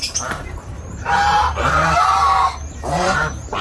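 Domestic geese honking loudly: a long drawn-out call in the middle, then a shorter call near the end.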